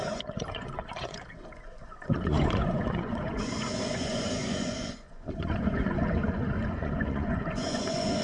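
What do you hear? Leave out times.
A scuba diver breathing underwater through an Atomic regulator.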